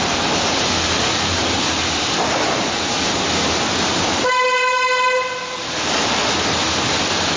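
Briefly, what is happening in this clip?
Steady rushing noise like wind on the microphone during travel.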